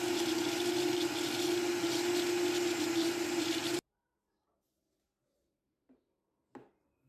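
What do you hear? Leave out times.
Countertop blender motor blending cheesecake batter.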